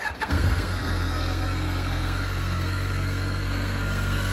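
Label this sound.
motorcycle engine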